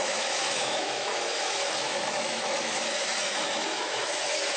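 Two cordless one-handed reciprocating saws, a Milwaukee M18 Hackzall and a Kobalt 24-volt brushless, running together at full speed, their blades sawing through stacked white pipe. It is a steady, loud buzz with a motor whine.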